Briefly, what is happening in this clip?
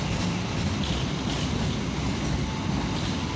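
Container freight train passing through a station.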